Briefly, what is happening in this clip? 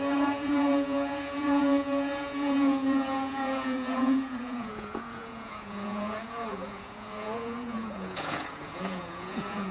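Electric motor and propeller of a 24-inch foam delta-wing RC plane in flight.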